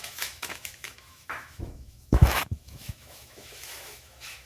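Crinkling and crackling of a thin white sheet being handled, then a loud thump about two and a half seconds in.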